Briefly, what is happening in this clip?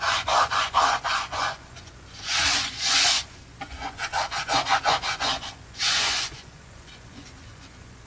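Fingertips rubbing dried masking fluid off cold-pressed watercolor paper: a fast, continuous back-and-forth scrubbing.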